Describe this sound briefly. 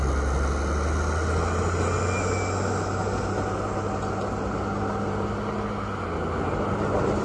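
Heavy diesel engine of earthmoving machinery running steadily.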